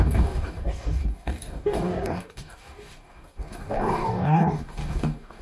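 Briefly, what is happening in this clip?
Two Dobermans running down carpeted stairs with heavy thudding footfalls.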